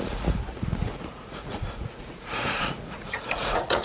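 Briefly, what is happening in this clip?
Sawn wooden boards being shifted by hand on a sawmill bed: several short scrapes and knocks of wood against wood.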